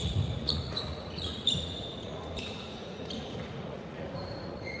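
Badminton rally: a few sharp racket hits on the shuttlecock in the first two seconds, with court shoes squeaking on the floor.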